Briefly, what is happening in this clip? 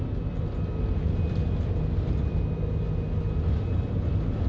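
MAN 18.240 bus's six-cylinder diesel engine and drivetrain running while the bus is under way, heard from inside the saloon.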